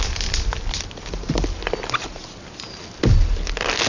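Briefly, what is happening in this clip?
Rotten wood of a decayed fallen log being broken apart. Scattered sharp snaps and cracks come first.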